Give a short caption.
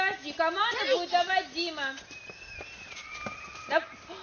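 A group of young children's voices overlapping, calling out and talking at once while playing in a circle.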